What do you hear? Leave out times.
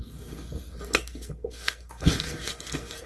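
The checkered paper wrapper around a shawarma wrap crinkles as the wrap is handled and bitten into, with eating sounds close to the microphone.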